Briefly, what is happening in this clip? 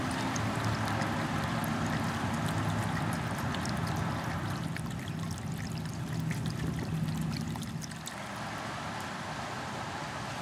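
Small ceramic bubbler fountain trickling and splashing steadily.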